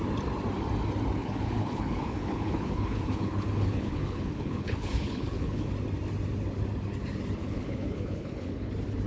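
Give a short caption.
City street ambience: a steady hum of road traffic with a few faint clicks.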